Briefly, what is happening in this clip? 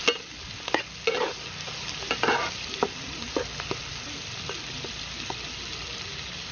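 Shucked clam meat sizzling in hot soybean oil with chopped garlic in a non-stick frying pan. The sizzle starts as the clams go into the oil.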